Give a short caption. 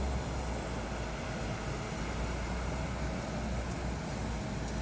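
Steady mechanical drone of an Airbus A330-223F freighter being pushed back by a tow tug.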